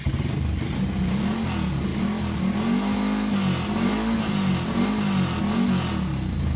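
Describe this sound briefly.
Honda XRM110's small four-stroke single-cylinder engine through an aftermarket chrome muffler: idling.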